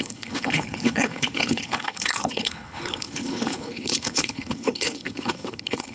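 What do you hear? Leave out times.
Close-miked eating of tteokbokki rice cakes and a battered fried egg in red sauce: wet, sticky chewing and mouth clicks.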